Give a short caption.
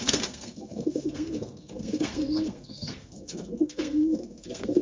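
Domestic pigeons cooing: low coos repeated in rolling runs, with short flurries of wing flapping now and then.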